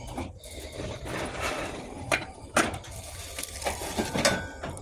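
Handling noise from a metal shopping cart and the goods in it: rattling and clatter with a few sharp knocks, two of them close together a little over halfway through.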